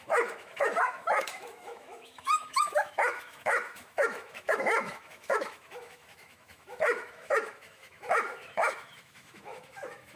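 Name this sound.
dog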